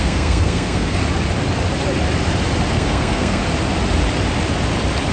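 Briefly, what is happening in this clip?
Steady, even rushing noise of outdoor city ambience.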